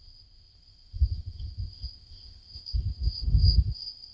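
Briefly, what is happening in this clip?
Night insects trilling steadily in a high, finely pulsing chorus.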